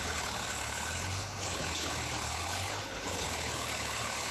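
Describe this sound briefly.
Swaraj 855 FE tractor's three-cylinder diesel engine running under heavy load, towing a full water tanker stuck in soft earth.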